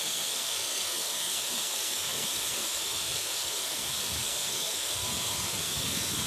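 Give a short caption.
Waterfall: several cascades pouring down a rock face into a plunge pool, a steady rushing hiss.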